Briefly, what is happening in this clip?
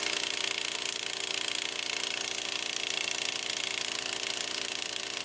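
Gas-powered post driver running steadily, its small engine hammering a steel well pipe down with rapid blows to drive a sand point well.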